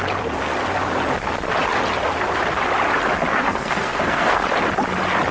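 Sea water sloshing and splashing at the surface, a steady rushing wash with a low hum underneath.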